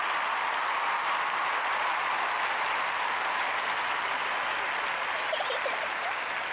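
Crowd applause and cheering, steady and dense after fading in, with a few short pitched cheers about five and a half seconds in.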